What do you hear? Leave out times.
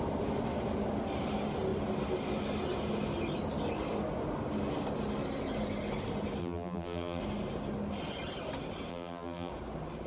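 City bus running along the road, heard from inside the cabin.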